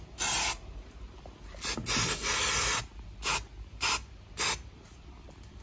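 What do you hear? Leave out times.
Aerosol can of underbody protection coating spraying onto a car's front suspension and driveshaft boots.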